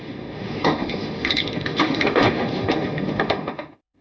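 Hand tools and cable being handled on a workbench: light handling noise with a scattered handful of sharp clicks and clinks of metal. The sound cuts off abruptly just before the end.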